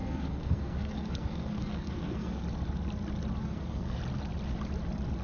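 A 60 hp outboard motor running steadily at trolling speed, a low, even hum, with water churning in its wake.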